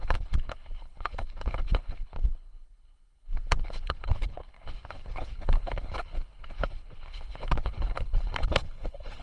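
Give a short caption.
A dog running and scrambling, heard from an action camera strapped to its body: a rapid, uneven clatter of paw and claw impacts on the floor, with the camera mount knocking and rubbing against the dog.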